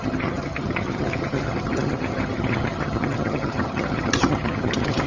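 Spicy hot pot broth boiling hard in an aluminium pot on a gas burner, bubbling steadily. Near the end a metal ladle clinks twice against the pot, the second time loudest.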